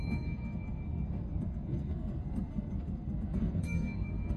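Kintetsu local train running on the rails, heard from the front cab: a steady low running rumble of wheels on track. Twice, just after the start and again about three and a half seconds in, a sharp click is followed by a high ringing tone that lasts about a second.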